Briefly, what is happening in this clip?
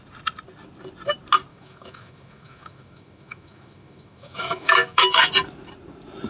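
Scattered small clicks and scrapes of hands and a tool working on a Unitra Zatra power supply's metal case.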